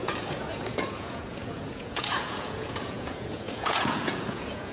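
Badminton rackets striking a shuttlecock during a fast doubles rally: about five sharp hits roughly a second apart, the loudest about four seconds in, over a steady arena murmur.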